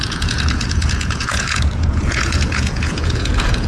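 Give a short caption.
Handling noise from fishing tackle while fishing from the bank: a run of small irregular clicks and ticks with two sharper clicks, over a steady low rumble.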